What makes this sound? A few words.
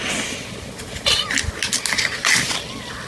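crinkling material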